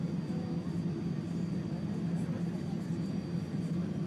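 Steady cabin noise inside an Airbus A380 on approach: a low, even rumble of engines and airflow, with a faint steady high whine over it.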